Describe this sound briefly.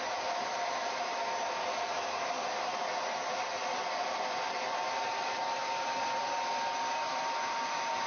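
Unix UN-A3056 Super D+ hair dryer blowing, a rush of air with a motor whine, starting on the low setting with its nozzle removed.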